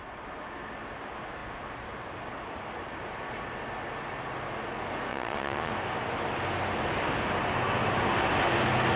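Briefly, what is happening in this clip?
GBRf Class 66 diesel-electric locomotive, with its two-stroke V12 diesel engine, approaching and passing close by.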